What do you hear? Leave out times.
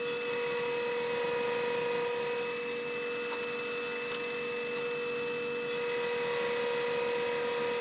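Woodworking power tools.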